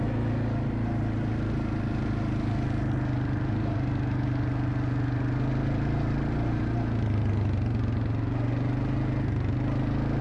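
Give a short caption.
A vehicle engine running steadily, with a low hum whose pitch shifts slightly now and then as the speed changes.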